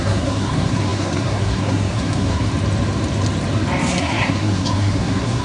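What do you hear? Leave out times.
Spring rolls deep-frying in a pan of hot oil.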